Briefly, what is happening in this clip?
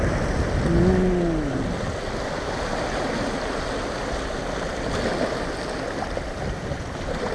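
Sea waves surging and washing over a rocky shoreline.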